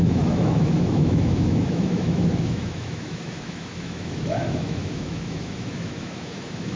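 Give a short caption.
Thunder rumbling loudly over steady heavy rain.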